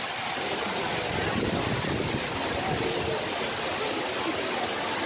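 Steady rush of flowing river water, with a brief bump about one and a half seconds in.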